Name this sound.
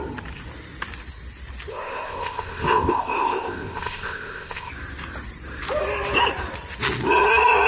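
dog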